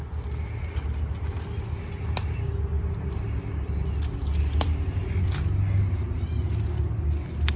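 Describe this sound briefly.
Plantain and other greens picked by hand.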